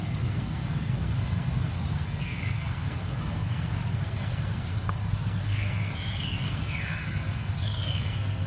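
Animal calls, short high calls that each fall in pitch, repeated every second or two, with faint higher chirps and a quick ticking run about two-thirds of the way through, over a steady low rumble.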